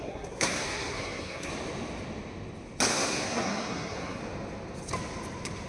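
Badminton rackets striking a shuttlecock in a rally: three sharp smacks, about half a second in, at about three seconds and near the end, each ringing on in the large hall's echo.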